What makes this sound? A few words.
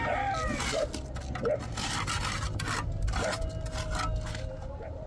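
rooster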